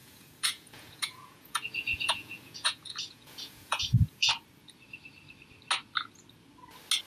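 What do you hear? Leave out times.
Sparse, irregular sharp clicks and ticks.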